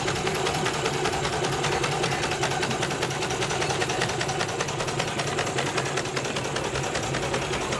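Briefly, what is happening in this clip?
Miniature ridable steam traction engine running with a rapid, even mechanical clatter.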